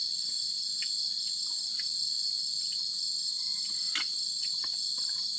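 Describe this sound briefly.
Steady, high-pitched chorus of forest insects.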